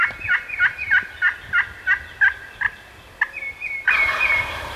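Wild turkeys calling: a run of about nine short, falling notes, about three a second, that fade away, then a few softer notes. A brief rush of noise comes about four seconds in.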